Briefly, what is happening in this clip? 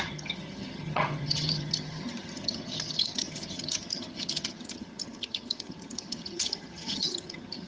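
Wet stones and glass marbles clicking and knocking against each other in a hand at irregular intervals, with water dripping and trickling over them.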